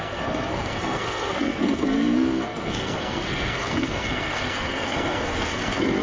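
Motorcycle engine running while the bike is ridden off-road, its note rising and falling in short stretches over a steady rush of rumbling noise.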